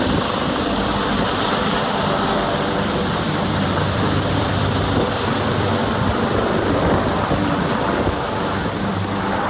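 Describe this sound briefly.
Twin-turbine AgustaWestland AW139 air-ambulance helicopter lifting off and hovering low, its rotor beat and a steady high turbine whine holding.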